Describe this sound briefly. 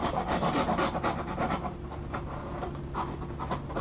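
A cardboard shipping box being cut open with a folding knife and handled with gloved hands: bursts of scraping and rustling as the packing tape is slit and the box is turned.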